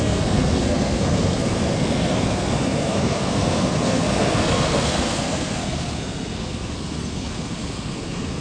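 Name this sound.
ocean waves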